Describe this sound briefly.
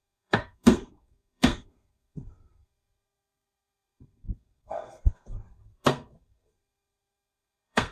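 About a dozen sharp knocks and clacks, irregularly spaced, of hard plastic items being handled and set down on a table.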